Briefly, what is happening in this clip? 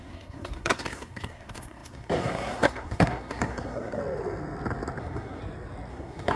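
Skateboards rolling over asphalt, brick and concrete, with repeated sharp clacks of tails popping and boards landing during flip tricks.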